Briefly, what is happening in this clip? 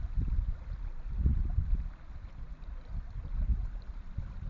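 A river flowing past the bank.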